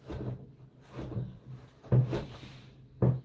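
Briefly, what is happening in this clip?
Dull wooden knocks and taps from hands working a wooden blending board, pressing merino roving down into its carding cloth, about a dozen scattered knocks.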